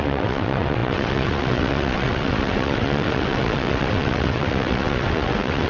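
Steady rush of water pouring over Niagara Falls, an even unbroken noise.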